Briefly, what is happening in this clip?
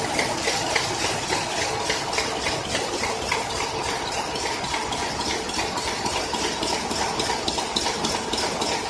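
ZF280B wallet-envelope and paper bag making machine running.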